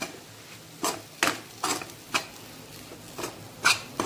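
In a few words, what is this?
spoon stirring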